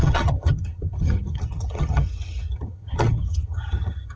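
Plastic airbox and ribbed rubber intake hose of a Mk2 Volkswagen Caddy being pulled and worked loose by hand: irregular plastic knocks, clicks and rubbing, with the loudest knocks right at the start and about three seconds in.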